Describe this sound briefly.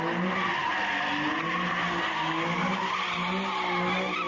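A car doing donuts.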